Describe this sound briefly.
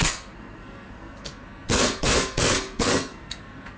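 CZ75 gas blowback airsoft pistol firing: sharp cracks of the shot and slide, some single, some in quick strings of four or five in a row.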